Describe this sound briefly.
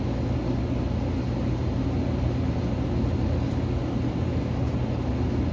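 Steady low mechanical hum.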